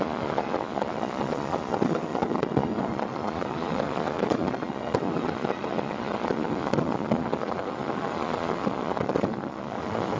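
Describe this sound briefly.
Fireworks display: many shells bursting in quick succession, a dense, unbroken run of overlapping bangs.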